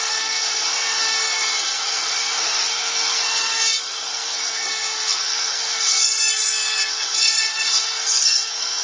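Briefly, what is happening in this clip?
A small electric power tool runs at a steady pitch while sanding the wood of a chainsaw-carved log.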